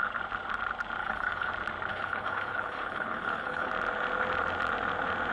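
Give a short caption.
A vehicle travelling along a road: steady engine and road noise picked up by a camera mounted on it.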